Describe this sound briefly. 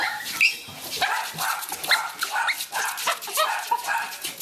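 SilkyTon and HavaTzu puppies yapping and whining in short, high-pitched bursts as they play-fight, over a rustle and scratching of shredded paper bedding under their paws.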